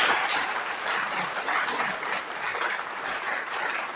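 Audience applauding: a dense clatter of many hands clapping that eases off slightly over the few seconds.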